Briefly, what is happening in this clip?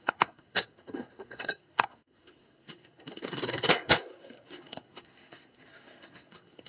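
Saddle rails, seatpost clamp parts and the seatpost handled and set down on a workbench: irregular sharp metal clicks and taps.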